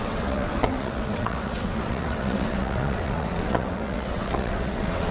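A few sharp knocks of a knife chopping through skipjack tuna on a cutting board, over a steady background din with a low hum.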